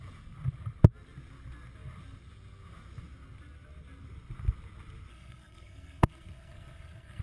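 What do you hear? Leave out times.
Low, steady rumble of the tow car driving slowly on a gravel road, broken by three sharp knocks.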